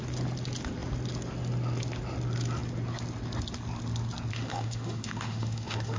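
Pet stroller rolling over pavement: a steady low rumble from the wheels with scattered light clicks and rattles.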